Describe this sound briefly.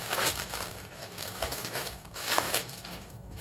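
Clear plastic bag crinkling and rustling in irregular crackles as hands work it open and pull a folded T-shirt out.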